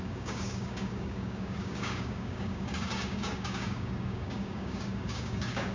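Steady low hum of commercial kitchen equipment, with scattered short scrapes and crumbly rustles as cookie crumbs are pressed by hand into a metal pan.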